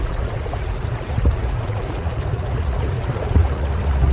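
Water rushing along the hull of a small electric boat underway, over a steady low rumble that grows louder near the end, with a few faint knocks.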